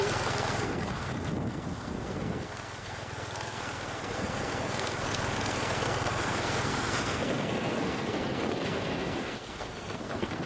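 Small motorbike engine running as it rides along a road, with wind on the microphone; the engine note drops back about two and a half seconds in, picks up again, and eases off once more near the end.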